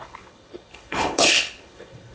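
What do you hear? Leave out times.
Stainless-steel kitchenware clattering.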